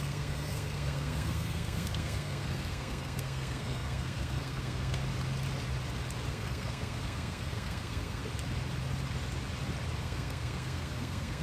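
Steady, even hiss of a high, fast-flowing river, with a low steady hum underneath.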